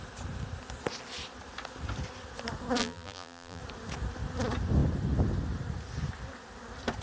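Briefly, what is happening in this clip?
Honeybees buzzing around small mating nucleus hives, with light knocks from wooden hive parts being handled.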